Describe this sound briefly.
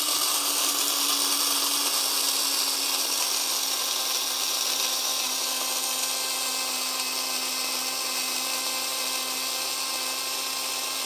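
Mr. Coffee Simple Grind blade coffee grinder running steadily with its button held down, its steel blades chopping a full load of whole coffee beans for a medium grind.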